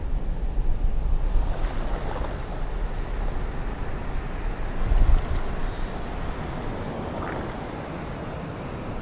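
Wind buffeting the microphone over the wash of beach surf: a steady rushing noise with a deep rumble, easing briefly about eight seconds in.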